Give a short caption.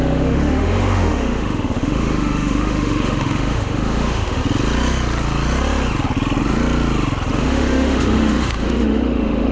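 Dirt bike engine revving up and down over and over.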